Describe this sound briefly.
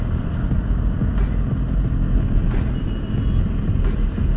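Motorcycle on the move: a KTM Duke's single-cylinder engine running steadily under wind rush.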